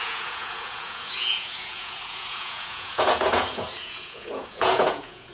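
Batter sizzling in a hot ghee-greased non-stick frying pan as it is poured, a steady hiss, followed by a few clinks of a utensil against cookware about three seconds in and one sharper knock about four and a half seconds in.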